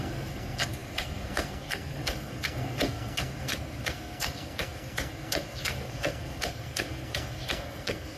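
Wooden pestle pounding chopped yard-long beans and chilies in a mortar, a steady beat of about three strikes a second that starts about half a second in.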